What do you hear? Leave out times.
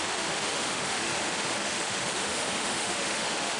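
Whitewater river rapids rushing: a loud, steady noise of fast-flowing water.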